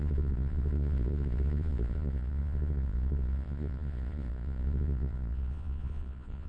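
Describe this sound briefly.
A car driving, heard from inside the cabin: a steady low rumble of road and engine noise that swells and eases a few times as the car moves along.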